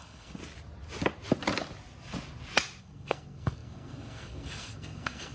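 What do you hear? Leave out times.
Clear plastic candy jar cracking and crackling as a rubber boot bears down on it, in short bursts of sharp snaps.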